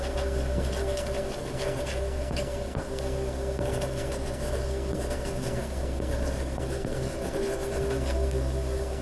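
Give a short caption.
Soft-lead pencil writing on paper: quiet scratching strokes with frequent small ticks as the lead meets the page.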